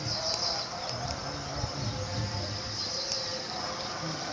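Outdoor ambience: high-pitched chirping that swells in short bursts every two to three seconds, over a faint low murmur.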